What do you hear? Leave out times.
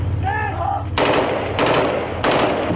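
Gunfire in an armed clash: about a dozen sharp single shots in quick, irregular succession.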